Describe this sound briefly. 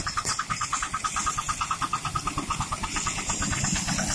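Miniature live-steam locomotive passing close by.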